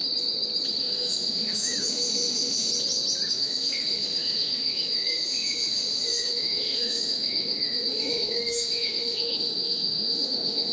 register of activity in the park
20 December 2016, ~08:00